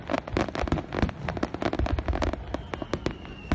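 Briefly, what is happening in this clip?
Fireworks display: a dense, continuous barrage of bangs and crackles from bursting aerial shells.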